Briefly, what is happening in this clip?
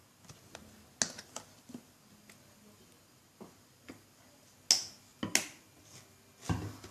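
Sharp clicks and taps from handling kitchenware over a ceramic bowl: spoons, plastic tub lids and sauce bottles set down and opened. About a dozen of them, singly and in pairs, with quiet stretches between.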